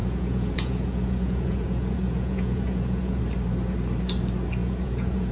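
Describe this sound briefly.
Close-up eating sounds of a bacon cheeseburger being chewed, heard as a few short, faint mouth clicks and smacks, over a steady low hum that is the loudest thing throughout.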